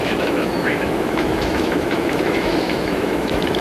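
Steady low murmur of a large gallery of spectators, with faint scattered voices and no distinct strikes.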